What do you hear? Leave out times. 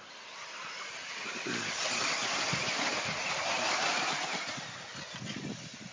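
1:10 scale 4WD electric off-road RC buggies racing on a dirt track.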